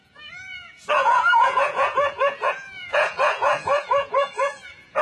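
A dog barking in fast runs of barks, about six a second, starting about a second in, with a short break in the middle and one more bark near the end. It is barking at a leopard hidden in the bushes.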